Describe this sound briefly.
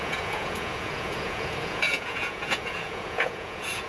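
Portable camping gas stove burner hissing steadily under a pot of water, with scattered sharp clinks and knocks of metal cookware and utensils being handled.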